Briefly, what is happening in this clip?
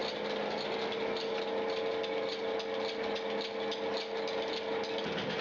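Roadheader cutting at the face: continuous loud grinding and rattling from the cutter head, with a steady motor whine.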